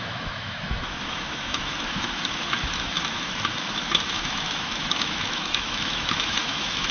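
Fast river water rushing over rocks, a steady hiss. About half a second in, the sharp crackling and popping of a small twig fire joins over the river noise.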